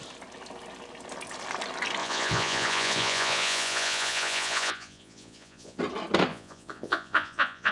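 Battered food sizzling in hot oil in an electric deep fryer, the sizzle swelling for a few seconds as the piece is stirred and scooped out with a mesh strainer, then stopping abruptly. A string of sharp taps and knocks follows, ending in a loud thump.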